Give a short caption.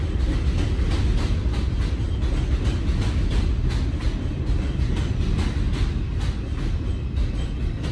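An R142 New York City subway train pulls into an elevated station: a deep wheel rumble on the steel el structure, with a steady run of rail-joint clicks.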